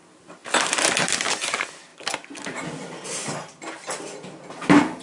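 Kitchen handling noises: a dense run of crackling about a second in, lasting about a second, then a single sharp knock near the end.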